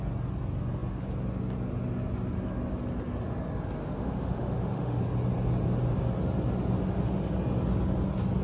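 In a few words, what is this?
engine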